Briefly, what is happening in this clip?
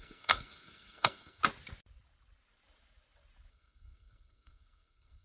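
Cut bamboo poles being handled among dry undergrowth.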